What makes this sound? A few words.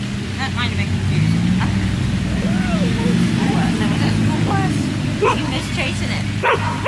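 dog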